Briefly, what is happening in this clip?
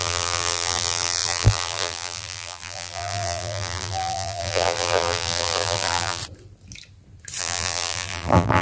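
Tomato masala frying and sizzling in an iron kadai, stirred with a steel ladle.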